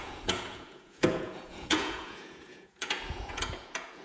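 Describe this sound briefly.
Metal wrench on a 9/16 bolt under a zero-turn mower deck: irregular sharp clicks and knocks, a dozen or so, some with a short ring.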